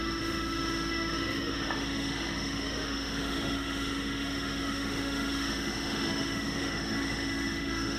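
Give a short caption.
A small cabin cruiser's engine running steadily under way, a constant drone with a few held tones over the rush of water, heard from inside the boat's covered cockpit.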